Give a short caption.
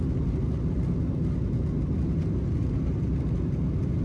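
Boeing 777-200LR's GE90 engines spooling up for takeoff, heard inside the cabin over the wing.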